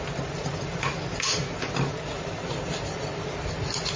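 Wooden parts knocking and clicking together as a wooden slider bar is handled and fitted into a wooden guide channel: four knocks between about one and two seconds in, the second the loudest, then two lighter clicks near the end.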